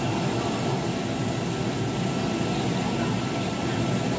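Steady rushing air of the extraction fan drawing smoke up the stainless steel duct above a table-top barbecue grill, with a faint steady whine running under it.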